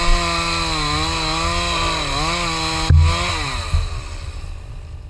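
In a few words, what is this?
chainsaw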